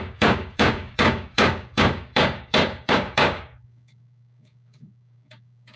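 A hand hammer striking in a steady rhythm, about ten blows at a little under three a second, nailing a new wooden wall panel in place; the blows stop a little after halfway. A low steady hum runs underneath.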